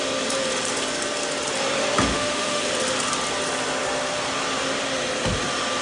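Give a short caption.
Vacuum cleaner running steadily over carpet, its motor holding one even pitch.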